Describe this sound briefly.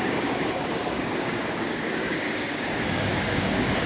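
Steady city traffic noise: an even hum of vehicles on a busy avenue, with no single standout sound.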